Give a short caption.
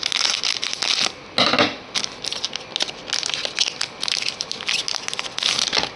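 Trading cards handled one at a time, slid off a stack and against one another in a busy run of papery swishes and small clicks. The sound comes in spells with quieter pauses between them.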